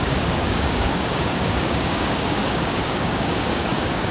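Steady rush of a swollen, muddy mountain river in flood, fast water pouring among boulders.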